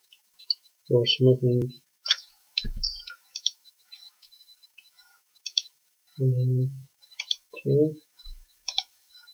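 Computer mouse clicking: about a dozen short single clicks at irregular intervals, some in quick pairs, as edges and dialog fields are selected in the CAD program.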